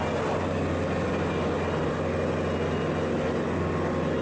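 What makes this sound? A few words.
skid steer loader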